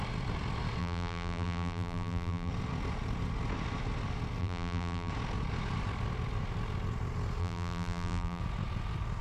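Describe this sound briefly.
Farm machinery engine idling steadily.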